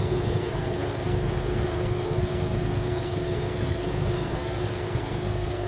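Steady outdoor background: a constant high-pitched hiss over a steady low hum, unchanging throughout.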